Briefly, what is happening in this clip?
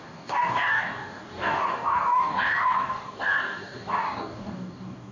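A dog barking in short, high-pitched yips, several in quick succession.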